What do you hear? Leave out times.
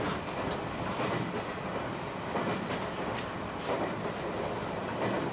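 Running noise of a JR 719 series electric train car at speed, with wheels clacking over rail joints.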